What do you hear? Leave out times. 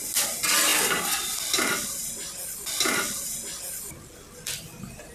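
A spatula scraping across a clay comal, scooping off roasted tomatillos and poblano chiles into a clay dish.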